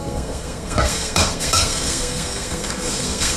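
Eggs being cracked by tapping them against the rim of a glass mixing bowl: three sharp knocks about a second in, then a light glassy clink near the end.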